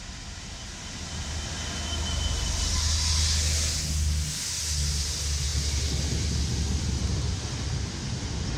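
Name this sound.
diesel locomotive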